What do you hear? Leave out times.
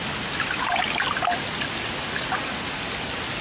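Water sloshing and dripping as a person wades through a muddy stream with a plastic bucket: small scattered splashes over a faint steady hiss.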